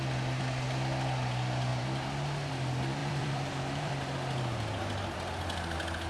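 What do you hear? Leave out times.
A ride-on miniature railway train approaching along the track.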